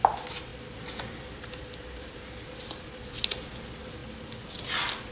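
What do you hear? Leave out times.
Book pages and loose paper sketches being turned and handled: faint paper rustles and a few small sharp ticks.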